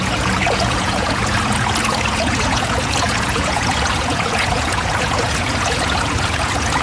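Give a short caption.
A shallow stream trickling over rocks and gravel, a steady rush of water with no pauses.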